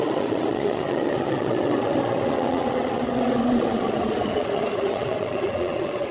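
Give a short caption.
Tokyu 5000-series train rolling into a subway platform and braking to a stop.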